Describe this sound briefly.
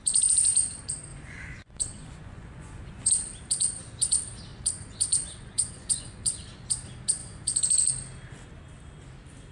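Squirrel giving loud, high-pitched chirping calls: one long chirp.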